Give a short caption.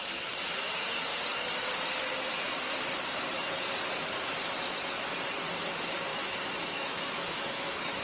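A diesel shunting locomotive running on the tracks.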